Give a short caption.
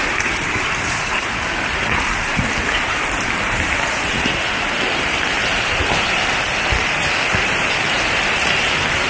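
Heavy rain falling steadily, with scattered individual drop hits, over muddy runoff water flowing across a dirt street.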